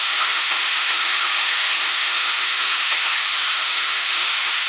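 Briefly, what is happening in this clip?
Fish frying in hot oil in a wok, a steady sizzle throughout.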